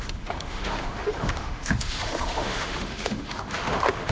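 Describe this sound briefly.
Water splashing and lapping around a Field & Stream Eagle Talon 12 kayak, with scattered small knocks and a low rumble of wind on the microphone.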